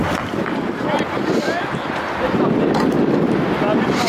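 Rugby players' faint calls and shouts across the field, with a few sharp clicks and light wind on the microphone.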